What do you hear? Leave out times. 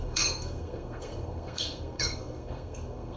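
A few faint, short clicks of mussel shells knocking together as they are handled by hand.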